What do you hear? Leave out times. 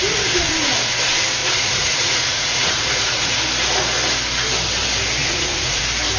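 Minced meat sizzling in a frying pan while being stirred with a wooden spatula, with a steady hiss. A sharp knock.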